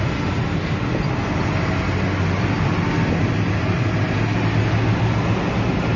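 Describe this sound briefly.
Steady engine drone and road noise of a moving vehicle, heard from inside the cab while driving at a constant speed.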